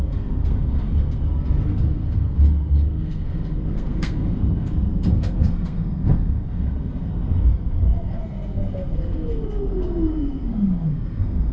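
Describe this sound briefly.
Siemens Combino tram running on rails, heard from the cab: a steady rumble with repeated clicks and knocks of the wheels over rail joints and points.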